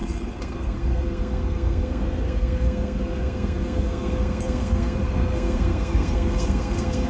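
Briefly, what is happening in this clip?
Docklands Light Railway train running on the track, heard from inside the car.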